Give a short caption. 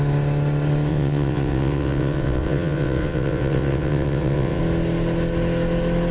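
Sports car engine accelerating up through the gears: the engine note climbs.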